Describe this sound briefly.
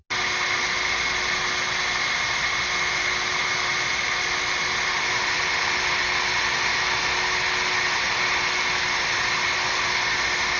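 Small electric motors of a working scale-model grain dryer running steadily.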